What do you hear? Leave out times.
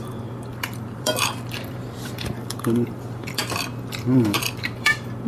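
Metal spoons and forks clinking and scraping on dinner plates and bowls: several sharp clinks.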